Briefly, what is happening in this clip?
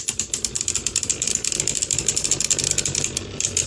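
Two Dynamite Battle Beyblade tops whirring in a plastic stadium.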